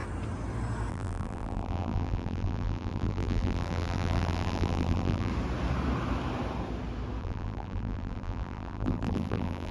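A car driving past on the road, its engine and tyre noise swelling to a peak about halfway through and then fading, with wind rumbling on the microphone.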